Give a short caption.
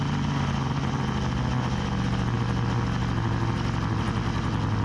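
Outboard motor running steadily at a fast idle.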